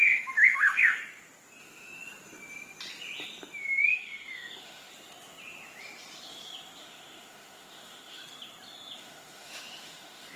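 Wild birds calling with curving whistled notes, loudest in the first second, then fainter repeated whistles, over a faint steady high-pitched tone.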